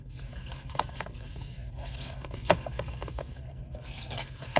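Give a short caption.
Pages of a hardcover sticker book being turned and smoothed down by hand: stiff paper swishing and rustling, with a few short sharp clicks spread through.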